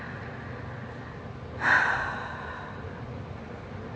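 A woman takes one heavy breath, sudden about two seconds in and trailing off over about a second, over a faint steady room hum.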